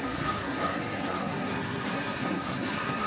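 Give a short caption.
Steady airport ramp noise around a Boeing 747-8 Intercontinental under tow: a constant high turbine-like whine over an even rumble.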